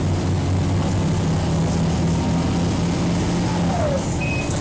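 Mercedes-Benz O405G articulated bus's diesel engine and ZF automatic gearbox pulling hard in second gear after a kickdown, heard from inside the cabin as a loud, steady drone with a gearbox howl. About four seconds in, a thin whine falls in pitch.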